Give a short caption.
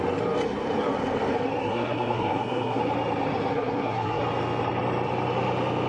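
Radio-controlled scale tipper truck running, its onboard sound module giving a steady diesel truck-engine drone as it drives off loaded with sand.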